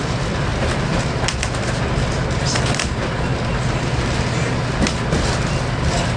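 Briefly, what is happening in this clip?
Class 108 diesel multiple unit under way, heard from the driving cab: a steady low diesel drone with the rumble of wheels on the track, broken by scattered sharp clicks and knocks.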